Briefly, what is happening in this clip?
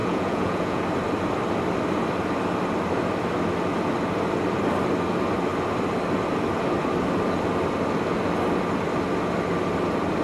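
Steady engine and tyre noise of a GAZelle van cruising on a highway, heard from inside the cab.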